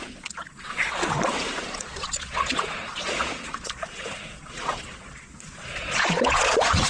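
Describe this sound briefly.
Water splashing and sloshing around a small boat.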